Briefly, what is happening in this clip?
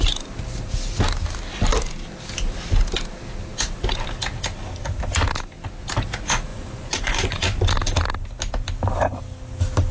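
Irregular clicks, taps and knocks of a Metabo W 22-230 MVT angle grinder being handled with the motor off: hard plastic and metal parts clicking as the hands work at its gear head, and the tool set down on the workbench.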